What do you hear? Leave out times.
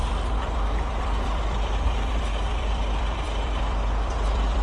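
Heavy lorry engine idling, with two short air-brake hisses.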